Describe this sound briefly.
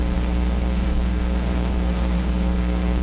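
Steady electrical hum with an even hiss underneath, unchanging throughout.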